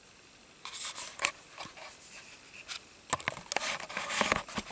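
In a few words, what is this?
handling noise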